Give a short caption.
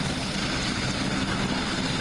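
AgustaWestland HH-101 Caesar helicopter running steadily on the ground, its three turboshaft engines and five-blade main rotor turning without change, a thin turbine whine over the rotor and engine noise.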